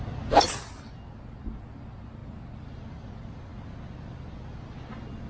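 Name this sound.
golf drive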